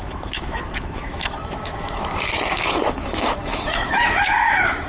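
A rooster starts crowing about four seconds in, over scattered light clicks and eating sounds of chopsticks and a porcelain bowl.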